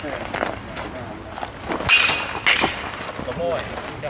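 A metal baseball bat hitting a pitched ball about two seconds in: one sharp crack with a brief ringing ping, followed by a weaker second knock about half a second later.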